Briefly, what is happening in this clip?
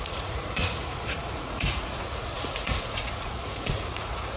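Sharp wooden knocks of a stake being pounded into forest soil to peg out a canvas tent.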